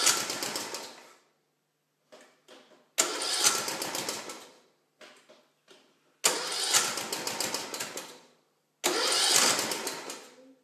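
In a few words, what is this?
lawn mower engine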